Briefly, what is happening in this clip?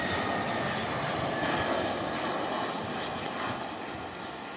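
Twin-engine jet airliner on low final approach.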